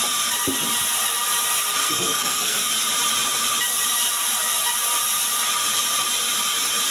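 Large sawmill band saw running and ripping small sengon logs into boards: a loud, unbroken whine and hiss from the blade in the wood.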